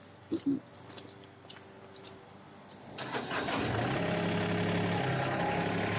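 Sany SY35U mini excavator's diesel engine starting about two and a half seconds in, then running steadily while the hydraulics work the tilt bucket.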